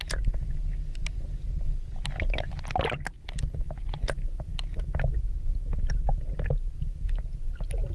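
Underwater sound picked up through a camera's housing: a steady low rumble of moving water, with scattered sharp clicks and pops, the loudest about three seconds in.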